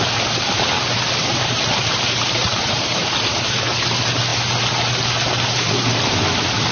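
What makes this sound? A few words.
sump pump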